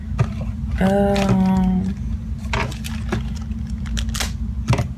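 Small clear plastic packet being handled and opened by hand, giving scattered crinkles and sharp clicks, the sharpest about four seconds in. About a second in, a short steady hum lasts about a second.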